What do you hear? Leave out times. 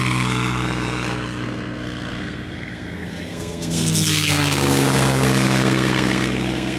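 Piston-engined propeller aircraft running at high power as it passes, its drone falling in pitch.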